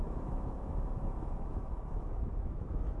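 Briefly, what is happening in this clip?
Wind buffeting the microphone over the running single-cylinder engine of a Benelli TRK 251 motorcycle as it rides along a highway and slows down.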